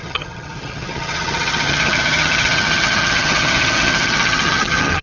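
Car engine idling steadily. The sound cuts off abruptly near the end.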